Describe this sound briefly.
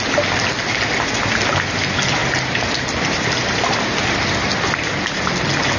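Steady rain falling on a tiled terrace, plant pots and the surface of a small pond, with many close raindrop taps.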